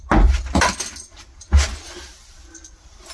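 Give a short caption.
Cast-iron bench vise being wound in by its sliding handle to press a plastic cap onto a short shifter part.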